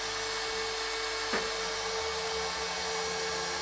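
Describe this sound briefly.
Trim router on a WorkBee CNC machine running at full speed with a steady high whine, resuming a job after a power outage.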